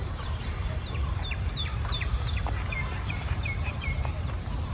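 A bird calling: a quick run of short chirps, each falling in pitch, about eight of them over two or three seconds, over a steady low background rumble.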